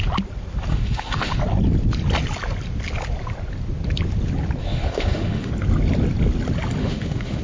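Water sloshing and splashing around a person wading chest-deep through a pond, in many short irregular splashes, over an uneven low rumble of wind on the microphone.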